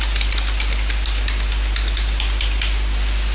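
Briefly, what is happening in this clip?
Typing on a computer keyboard.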